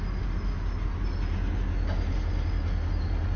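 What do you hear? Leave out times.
Freight train running on the rails: a steady deep rumble that holds level throughout.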